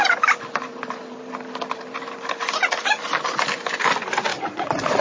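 A cardboard box being handled and opened by hand: scattered clicks, taps and scrapes as the end flap is pried loose and the box is shifted on a wooden table.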